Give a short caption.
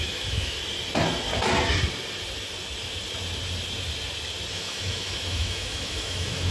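Pressure cooker hissing faintly and steadily on the stove as it builds toward its next whistle.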